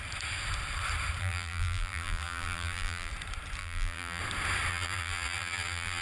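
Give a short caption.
Skis hissing through soft snow on a fast descent, with wind rushing over the camera's microphone and a low buffeting rumble.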